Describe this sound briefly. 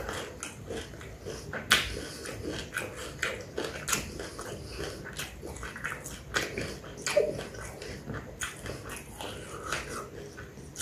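Close-up eating sounds of a prawn vadai, a fried lentil fritter topped with whole prawns: irregular crisp crunches and bites with wet chewing between them.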